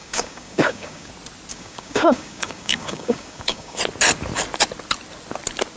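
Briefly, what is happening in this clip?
Close-up mouth sounds of someone eating a cooked fish tail: scattered small clicks, smacks and chewing.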